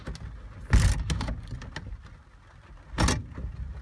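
Truck cap side access door being shut: a heavy thump about a second in, some light rattling, then a second sharp knock about two seconds later.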